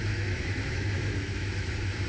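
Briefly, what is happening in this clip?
Ski-Doo snowmobile running at a steady cruising speed, heard from the rider's seat: a constant engine and track drone with no revving or let-up.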